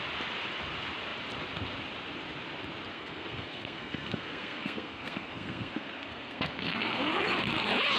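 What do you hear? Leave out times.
Steady rain falling, a continuous even hiss.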